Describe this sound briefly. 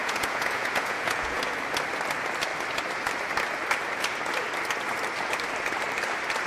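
An audience applauding steadily, many people clapping at once, in a large church.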